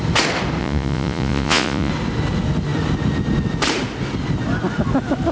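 Motorcycle engines running while riding in traffic, with three sharp cracks standing out over the steady rumble, about a second and two seconds apart.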